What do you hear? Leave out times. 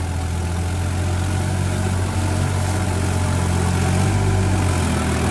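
Sonalika farm tractor's diesel engine running steadily under load as the tractor drives through deep mud on cage wheels.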